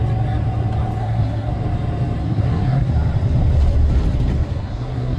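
Steady low rumble of a moving road vehicle, engine and tyre noise heard from on board.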